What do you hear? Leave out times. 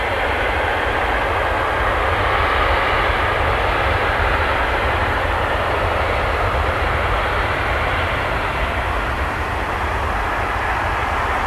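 Boeing 737-800's CFM56-7B jet engines at takeoff power during the takeoff roll.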